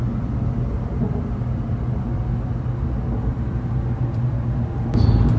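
Steady low rumble of a Shinkansen bullet train's cabin while the train runs, jumping louder about four and a half seconds in.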